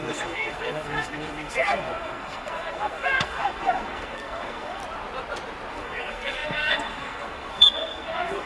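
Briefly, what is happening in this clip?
Footballers on an artificial-turf pitch shouting and calling to each other during play, with a few short thuds of the ball being kicked.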